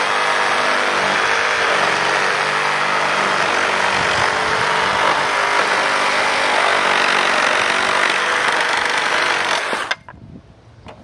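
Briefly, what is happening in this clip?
FLEX 24V cordless reciprocating saw running and cutting through a stack of wooden boards.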